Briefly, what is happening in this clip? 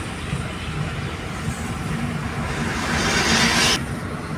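Steady road and engine rumble heard inside a moving car's cabin on a highway, with other vehicles swelling past.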